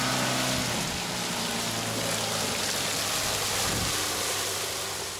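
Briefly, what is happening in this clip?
Renault Duster's engine running at low steady revs as it crawls through deep wet mud ruts.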